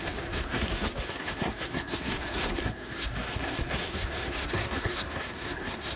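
Crash axe blade sawing up and down through a laminated windshield: rapid, uneven scraping and crunching strokes through the glass layers. A thin steady whine runs underneath.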